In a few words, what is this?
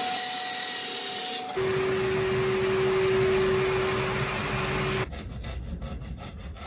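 bandsaw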